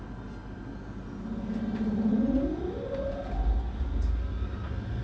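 Electric commuter train pulling away: the traction motors' whine rises steadily in pitch over about two seconds over a running rumble, which grows as the train gathers speed.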